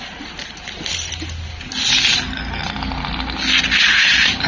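Plastic bowl full of dry pet kibble being handled, pulled along and lifted off a tile floor: scraping with the kibble rattling. It comes in two bursts, the second, about four seconds in, the louder.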